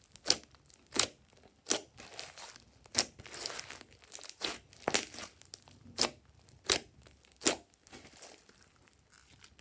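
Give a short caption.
Hands squeezing, stretching and pressing glossy slime, making irregular sharp crackling pops and clicks of trapped air, with two brief lulls.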